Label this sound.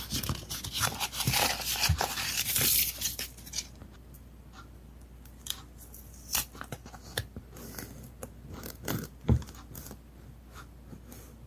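tape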